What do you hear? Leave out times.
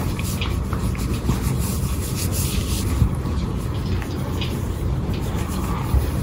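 Fingers scratching through a tabby cat's fur, giving soft, irregular rubbing and rustling over a steady low rumble.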